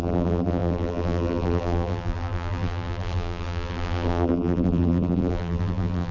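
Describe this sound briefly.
Surf breaking and washing over the rocks, with strong wind buffeting the microphone. The wash comes in surges.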